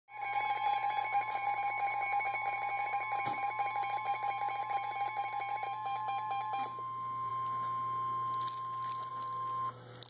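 NOAA Weather Radio receiver sounding the steady single-pitch warning alert tone, with the receiver's own rapid alarm beeping over it; the beeping stops about six and a half seconds in and the tone cuts off about nine and a half seconds in. The tone signals that a severe thunderstorm warning broadcast is about to follow.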